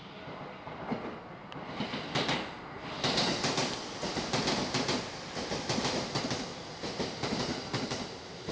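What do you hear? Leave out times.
A JR East E231/E233-series electric commuter train pulls in and slows to a stop.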